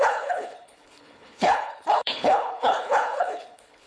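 A dog barking in a rapid series of short barks, a few at the start, a pause of about a second, then about six more in quick succession.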